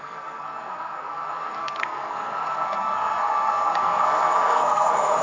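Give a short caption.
Pair of Class 37 diesel locomotives under power hauling a charter train through at speed.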